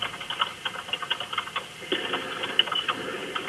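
Computer keyboard typing heard over a telephone line: rapid, irregular key clicks that sound thin and muffled through the phone.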